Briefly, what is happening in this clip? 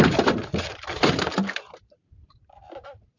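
Freshly caught fish thrashing in a wooden boat's hold: a run of knocks and thuds that swells into a loud slapping burst.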